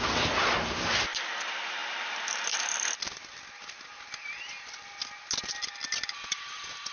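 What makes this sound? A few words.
fiberglass cloth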